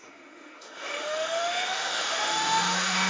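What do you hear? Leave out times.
Cooling fan of an Opt Lasers PLH3D-XT8 diode laser head spinning up as the laser is armed.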